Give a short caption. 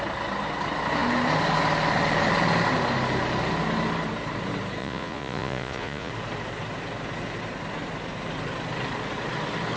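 Scania T113 360 truck's turbocharged straight-six diesel running under load as it slowly hauls a heavy locomotive on a lowboy trailer, with a steady high-pitched whine over the engine.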